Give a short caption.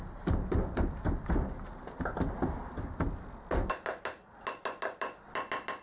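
Moulding sand being packed down by hand into a wooden casting flask with a run of dull thumps.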